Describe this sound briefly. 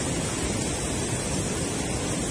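River water rushing steadily over a low concrete weir, an even noisy roar with no breaks.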